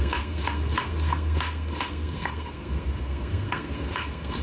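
Chef's knife slicing an onion into half-moon slices, each cut ending in a sharp tap of the blade on the cutting board: about seven taps at roughly three a second, a pause of about a second, then four more near the end.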